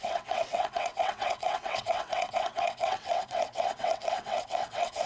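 Chisel bevel, held in a roller honing guide, rubbed rapidly back and forth on a coarse diamond sharpening plate: an even, rhythmic rasping at about five strokes a second.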